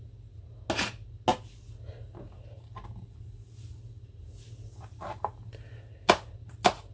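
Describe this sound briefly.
Kitchen knife chopping a garlic clove on a thin plastic chopping mat.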